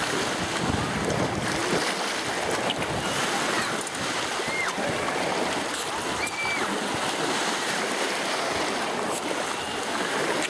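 Shallow-water beach ambience: a steady wash of small waves and splashing from people wading, with wind on the microphone.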